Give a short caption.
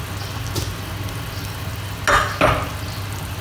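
Soup boiling in a stainless-steel pot while a metal spoon and wooden chopsticks stir it, knocking against the pot.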